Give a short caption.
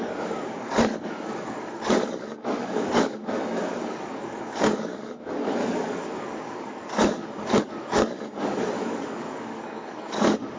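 Ford LTL truck's diesel engine idling steadily.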